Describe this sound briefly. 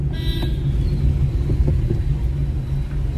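Steady low rumble of a car moving slowly through traffic, heard from inside the cabin.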